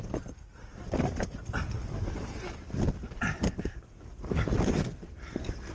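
Loose rocks knocking and clattering together, with scraping and rustling, as someone scrambles over a rubble slope in a mine passage. The knocks and scuffs come irregularly, several a second.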